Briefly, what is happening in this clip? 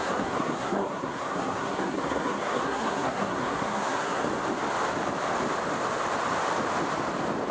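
Waterfall rushing steadily, water pouring down a rock face into a plunge pool.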